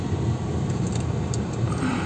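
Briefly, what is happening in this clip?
Steady low rumble of a car driving slowly, heard from inside the cabin.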